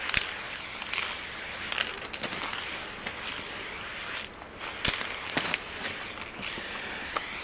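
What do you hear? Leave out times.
Aerosol spray paint can hissing in long bursts with short breaks as a black tag is sprayed onto a freight tank car, with a few sharp clicks in between.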